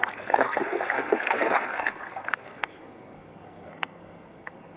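Shallow water splashing and sloshing around a toddler's bare feet as he wades in, busy for about the first two seconds, then settling to a faint lapping with a few small ticks.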